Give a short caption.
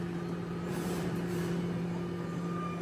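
Mazak Integrex i-150 mill-turn CNC machine running during a tool change, its lathe spindle turning the bar stock: a steady two-note hum with a few brief hisses.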